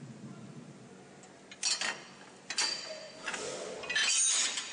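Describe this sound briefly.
Automatic knuckle coupler of an EF62 electric locomotive being released by hand.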